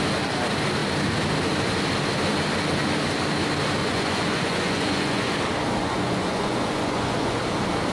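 Steady, loud rushing noise with a low machine hum underneath, the ambience on a ship's deck; it turns a little duller about five and a half seconds in.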